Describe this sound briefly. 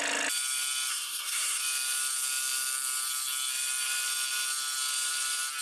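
Scroll saw running, its fine blade stroking up and down as it cuts a pattern out of thin masonite.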